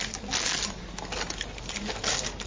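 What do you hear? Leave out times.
Clear plastic bag crinkling in long rustling stretches as it is worked off a camera lens.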